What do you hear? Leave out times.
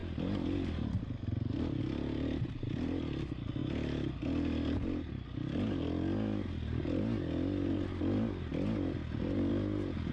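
Sherco SEF 300 Factory's single-cylinder four-stroke engine running as the enduro bike is ridden off-road, revving up and down as the throttle is worked. Scattered knocks and clatter come from the bike bouncing over rough ground.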